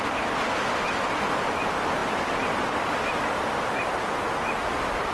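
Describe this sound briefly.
Outdoor ambience: a steady rushing hiss.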